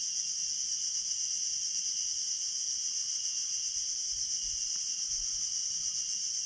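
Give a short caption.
Steady high-pitched insect chorus droning without a break.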